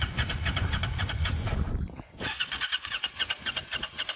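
Adventure motorcycle engine running at a steady idle with even firing pulses. A low wind rumble on the microphone drops away about two seconds in.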